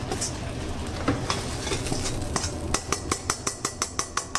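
Hot oil sizzling in a wok as the cooked beef strips are lifted out, with scattered clinks of metal utensils. About three seconds in, a fast, even run of metal-on-metal clicks begins, about six a second, as the sizzling fades.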